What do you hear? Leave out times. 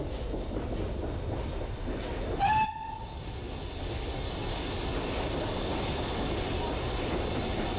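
Steam train behind BR Standard Class 4 tank engine 80097 running on the line, a steady rumble of wheels on rail with some clickety-clack.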